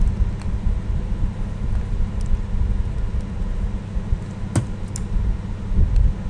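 A dull thump just after the start, then a couple of sharp computer keystroke and mouse clicks about four and a half seconds in, over a steady low rumble of background noise.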